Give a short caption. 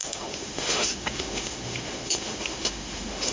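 Close-miked chewing of a mouthful of rice.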